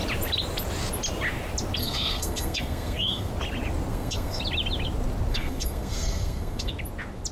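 Woodland birds chirping and calling, faint: many short, high chirps and calls with a brief trill, all fading out near the end.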